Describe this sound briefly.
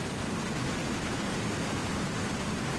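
A steady rushing noise throughout.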